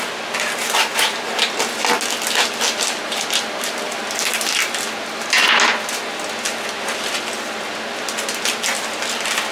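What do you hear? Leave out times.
Plastic kielbasa package rustling and crinkling as it is handled and opened, with scattered clicks and knocks on the counter.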